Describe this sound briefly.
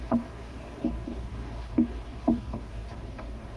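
Wooden hive frames knocked and shifted with a metal hive tool in a wooden beehive body.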